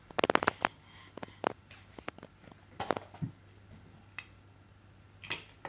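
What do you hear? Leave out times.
Hard plastic objects, a TV remote and toy sunglasses, handled by a toddler and knocked and tapped on a tabletop.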